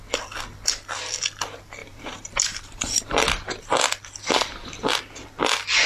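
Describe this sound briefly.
Close-miked chewing of mouthfuls of dry flax and perilla seeds.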